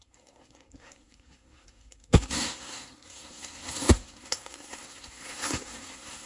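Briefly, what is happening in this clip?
Clear plastic wrapping crinkling and rustling as folded dress-material pieces are handled.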